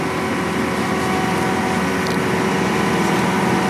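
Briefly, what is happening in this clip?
John Deere T660 combine harvester running while stationary: a steady engine hum with several constant whining tones from the machine.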